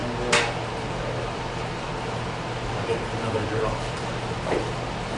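Tool handling on a shop floor: one sharp clack about half a second in, then a few fainter knocks, over a steady low hum of shop ventilation.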